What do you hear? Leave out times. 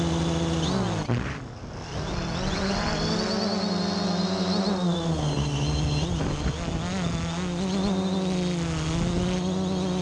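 Multirotor drone's electric motors and propellers buzzing loudly, heard from the camera on board.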